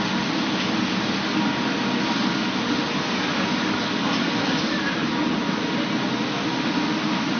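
Steady city street traffic noise: a continuous low rumble of vehicles with a faint steady hum over it.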